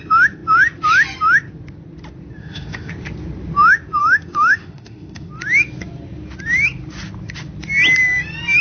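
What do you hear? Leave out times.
Alexandrine parakeets calling: quick runs of short, rising whistled chirps, often four or five in a row, in bursts throughout, mixed with sharp harsh squawks.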